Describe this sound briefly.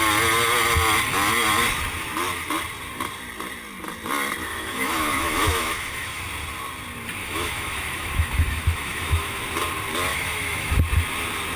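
1978 Husqvarna CR390 single-cylinder two-stroke motocross engine under hard racing throttle, its pitch rising and falling again and again through the gears. Several short low thumps break in along the way.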